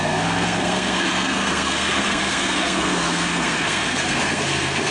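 Ford F-250 pickup's diesel engine running steadily as the truck drives through a shallow muddy pond, with the wash of water around it; the engine note eases down a little after about three and a half seconds.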